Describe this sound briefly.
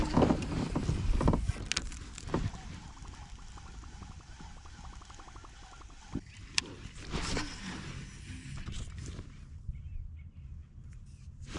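Water sloshing and splashing around a fishing kayak.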